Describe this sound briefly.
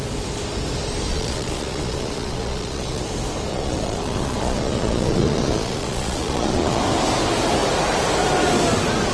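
Twin MiG-21 turbojet engines of the Big Wind fire-fighting tank running at full throttle.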